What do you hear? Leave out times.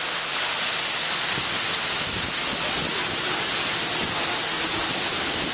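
Heavy rain pouring down steadily.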